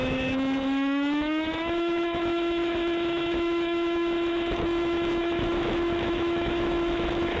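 Electric motor and propeller of an F-27Q Stryker RC flying wing, heard from the onboard camera: a steady whine that rises in pitch over the first two seconds as the motor speeds up, then holds steady, with wind noise underneath.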